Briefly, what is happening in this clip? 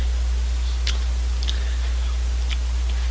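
A man slurping spicy instant ramen noodles and breathing sharply through the heat, with a few light clicks of chopsticks against the cup, over a steady low electrical hum.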